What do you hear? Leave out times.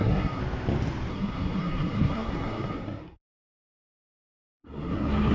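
Trials motorcycle engine revving in repeated short throttle blips, its pitch rising and falling, with some clatter as it climbs over rocks.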